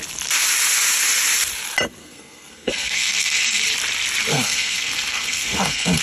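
Whole potatoes sizzling in hot oil in a cast-iron skillet as they are pressed flat. The hiss comes in two stretches, broken by a sharp click and a brief quiet gap about two seconds in.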